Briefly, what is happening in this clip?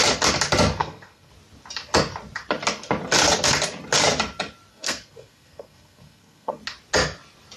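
Brunsviga pinwheel mechanical calculator worked by hand.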